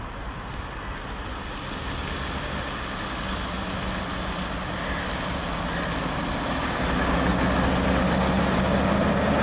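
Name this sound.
truck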